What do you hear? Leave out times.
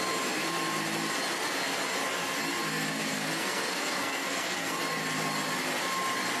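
Dyson V6 Absolute cordless stick vacuum running continuously with its motorised floor head on carpet: a steady rush of air with a high motor whine over it.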